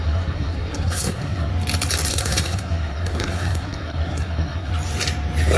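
A person biting and chewing crisp watermelon close to the microphone: a few short crunchy bites, the biggest a cluster about one and a half seconds in, over a steady low hum.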